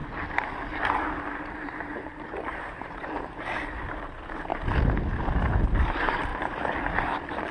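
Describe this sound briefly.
Hockey skate blades scraping and swishing over rough pond ice, with now and then a sharp clack of stick on puck or stick.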